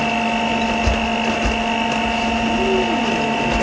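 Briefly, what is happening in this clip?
Electric hand mixer running at a steady speed, its beaters whisking brownie batter in a glass bowl: an even, constant motor whine.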